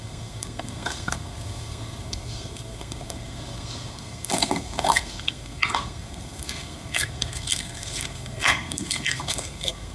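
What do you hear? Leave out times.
Hands handling slime and plastic slime containers.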